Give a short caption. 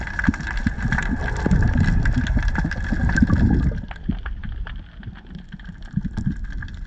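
Underwater noise picked up through a diving camera's housing.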